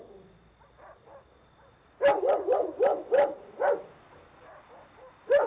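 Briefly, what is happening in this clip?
A dog barking.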